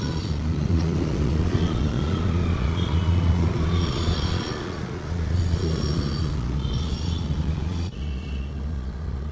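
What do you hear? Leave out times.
Busy city road traffic from a moving vehicle: engine and tyre rumble that swells and fades as traffic passes, with several short horn honks and a high squeal or two.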